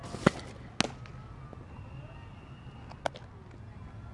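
Sharp pops of softball pitching: the ball smacking into a leather glove, three times. The first pop, about three quarters of half a second in, is the loudest and comes after a brief rush of motion; a second follows about half a second later and a fainter one near the middle.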